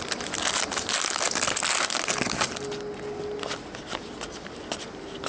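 Crinkling and tearing of a trading card pack's wrapper as it is ripped open, densest from about a half to two and a half seconds in, then lighter crackles and clicks as the cards are handled.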